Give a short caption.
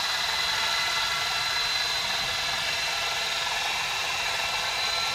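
A sailboat's engine and propeller heard underwater through a hydrophone: a steady mechanical whir carrying several constant high whining tones over a hiss. It slowly grows fainter.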